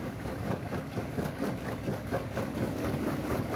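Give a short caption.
Stone jaw crusher running, with a continuous low rumble and a dense, rapid clatter of rock being broken and tumbling through it.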